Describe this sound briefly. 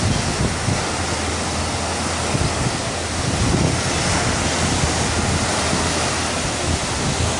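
Ocean surf washing steadily, with wind buffeting the microphone in low, gusty rumbles.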